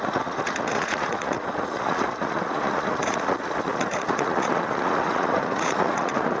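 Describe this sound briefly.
Wind rushing over the microphone of a camera on a bicycle speeding downhill: a steady rush of noise, with scattered small clicks and rattles.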